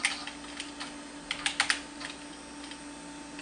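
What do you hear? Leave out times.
Computer keyboard of a MacIvory Lisp machine being typed on: scattered key clicks, singly and in short runs.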